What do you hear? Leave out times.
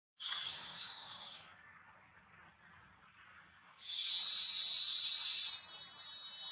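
High-pitched insect buzzing, with several steady tones held together.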